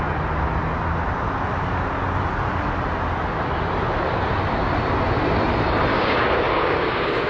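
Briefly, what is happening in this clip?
Boeing 777 airliner's jet engines on final approach, a steady loud whooshing engine noise with a low hum underneath.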